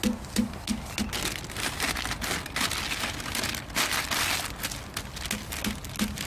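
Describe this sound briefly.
Wooden mallet pounding steak wrapped in baking paper on a log to flatten and tenderise it.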